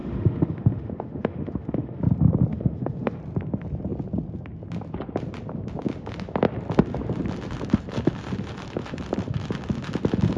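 Many fireworks and firecrackers going off at once: a dense, unbroken patter of pops and bangs, with a few louder cracks standing out.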